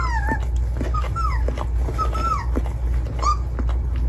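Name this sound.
puppy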